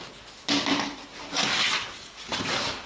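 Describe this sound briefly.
Flexible plastic toilet pan connector being handled with gloved hands, wet with washing-up liquid: four short bursts of plastic rubbing and crinkling.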